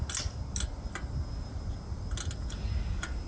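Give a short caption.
Open-ended 13 mm spanner clicking on the 8 mm set bolt of a stretcher's swivel caster as the bolt is worked loose counterclockwise: a scatter of light metal clicks.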